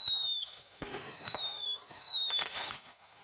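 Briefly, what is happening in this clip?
Aerial fireworks firing shot after shot.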